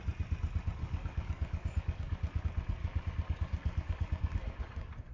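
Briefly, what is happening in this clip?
Royal Enfield motorcycle engine pulling up and idling with a steady, even thump.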